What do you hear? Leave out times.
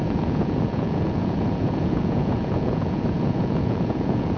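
Weight-shift microlight trike in cruise: its engine and pusher propeller run with a steady, unbroken drone mixed with rushing air, heard from a camera mounted on the wing, with a thin steady whine above the drone.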